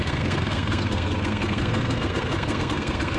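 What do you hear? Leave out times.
Husqvarna TE 300i two-stroke enduro motorcycle engine being ridden along a rocky trail, revving up and down with the throttle.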